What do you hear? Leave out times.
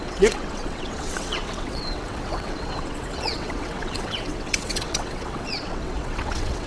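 River water running steadily around a wading angler, with a few short bird chirps and occasional sharp clicks scattered through.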